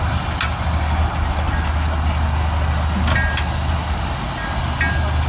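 Suzuki Grand Vitara 4x4 engine idling steadily, with a few sharp metallic clinks from the boat trailer as it is climbed on, the loudest about half a second in and two more close together around three and a half seconds in.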